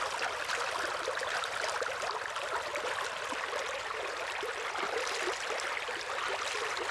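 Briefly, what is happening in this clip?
Shallow stream running steadily, a continuous babbling trickle of water flecked with many small splashes.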